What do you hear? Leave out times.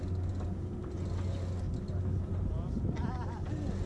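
Wind buffeting the camera microphone on a sailboat's deck, a loud rumbling noise over a steady low drone, with faint crew voices in the background.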